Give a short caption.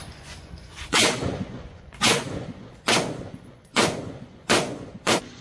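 About a dozen single gunshots on an outdoor firing range, each with a short echo.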